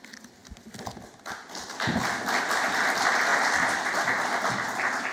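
A small audience applauding. It builds to steady clapping about one and a half seconds in and fades out near the end.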